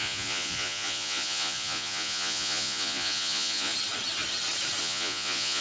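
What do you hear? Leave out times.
Steam-locomotive sound of an OO-gauge model steam engine hauling a goods train: a steady hiss of steam, growing gradually louder.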